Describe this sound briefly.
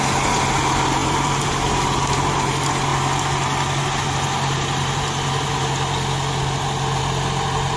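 A tractor's diesel engine runs steadily under load, driving a rotary tiller through a flooded paddy field, and grows slowly fainter as the tractor pulls away.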